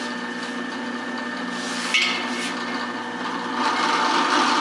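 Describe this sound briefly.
Drill press running steadily while a twist drill cuts into a metal workpiece.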